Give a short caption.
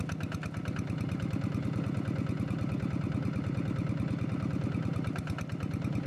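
Two-wheel hand tractor's single-cylinder diesel engine running under load as it works a flooded rice paddy.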